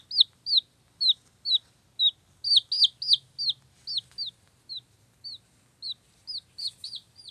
Sound effects > Animals
Recorded with an LG Stylus 2022.